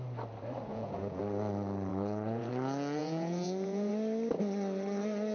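Rally car engine dropping in pitch as the car slows, then revving up steadily as it accelerates away, with one sharp crack about four seconds in, after which the engine holds a higher steady note.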